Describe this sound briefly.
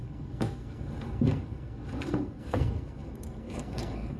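Irregular knocks and clunks of kitchen things being handled.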